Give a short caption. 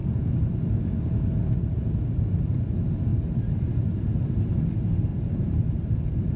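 Jet airliner's engines at takeoff power, heard from inside the cabin during the takeoff roll and climb-out: a loud, steady low roar, with a faint tone above it that comes and goes.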